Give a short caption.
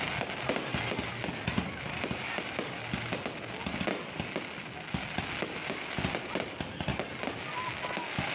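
Fireworks display: a dense, irregular barrage of sharp bangs from bursting aerial shells, going on without a break.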